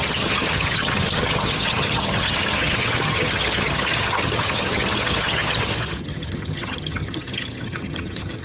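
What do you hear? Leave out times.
Battered banana fritters deep-frying in hot oil in a wok: a dense, steady sizzle full of fine crackles, with a spatula stirring through the oil now and then.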